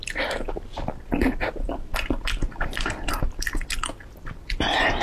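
Close-miked biting and chewing of braised pork knuckle skin and meat: many short clicks and mouth smacks, busier for about a second near the end.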